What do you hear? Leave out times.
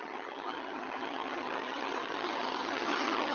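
Road traffic on a city street.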